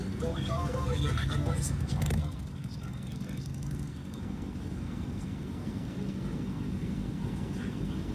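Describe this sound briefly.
Motorcycle engines revving and riding past, their pitch sweeping up and down several times.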